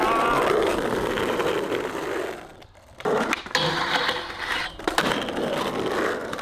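Skateboard wheels rolling on smooth ground with sharp clacks of the board, in two runs broken by a short lull near the middle.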